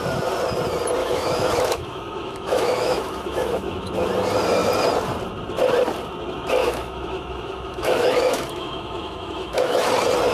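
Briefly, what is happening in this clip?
Radio-controlled model tanks with small electric motors and plastic gearboxes driving in short stop-start bursts, the motors and gears whining and the tracks scraping over gravel in each burst. A steady hum runs underneath.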